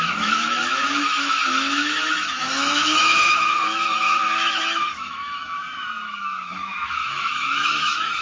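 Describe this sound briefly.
BMW E36 drifting: tyres squealing steadily as the car slides, over the engine revving up and down again and again.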